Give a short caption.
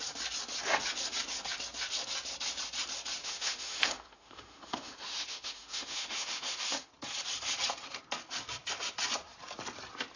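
Coarse 240-grit sandpaper rubbed by hand over a Porsche 996 brake caliper to strip the old peeling lacquer and paint. It is a rapid back-and-forth scraping that keeps going, with brief pauses now and then.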